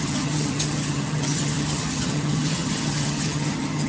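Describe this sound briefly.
Rice sizzling on a teppanyaki griddle, with a few sharp clicks of metal spatulas striking the steel plate, over a steady low hum.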